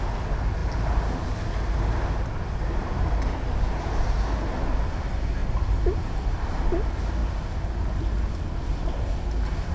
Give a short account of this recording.
ambience of a fallen cave filled with water. man who previously jumped into the cave (water if located about 5m down) swimming about in the water with a camera, randomly talking to to camera, presumably filming a review of the place. Another man flying a drone and filming the other guy. Drone getting in and out of the cave. (roland r-07)